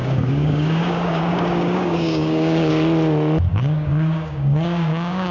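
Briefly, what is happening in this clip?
Rally car engines at full throttle on a gravel stage, their pitch climbing and dropping through gear changes as one car after another passes, in a string of short clips with abrupt changes between them. Gravel spray and the odd tyre squeal run under the engines.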